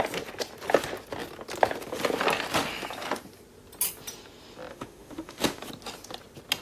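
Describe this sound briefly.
Cardboard box being handled and opened by hand.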